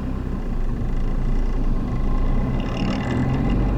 Sound effects > Vehicles
Ride in an old bus with a pickup microphone
1. Microphone attached to the window 2. Microphone attached to the side wall 3. Microphone attached to the floor Gear: - Tascam DR100 Mk3 - AKG C411 pickup microphone
Ride, Vehicles, Bus, AKGC411